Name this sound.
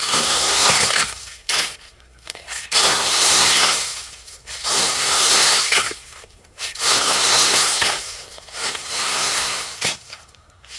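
hoe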